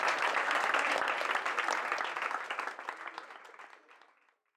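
Audience applauding, fading out over about four seconds.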